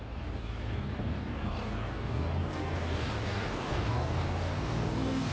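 Off-road vehicle engine revving under load, its pitch climbing and dropping several times and rising highest shortly before the end, over a loud rushing hiss that swells through the middle.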